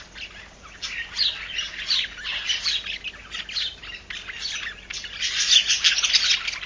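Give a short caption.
Budgerigars warbling in a continuous busy chatter of chirps.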